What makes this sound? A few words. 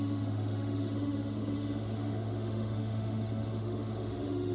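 heavy machinery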